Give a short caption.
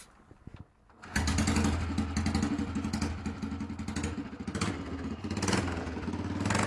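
1983 Royal Enfield 350 single-cylinder four-stroke engine on a direct exhaust with the silencer removed, very loud.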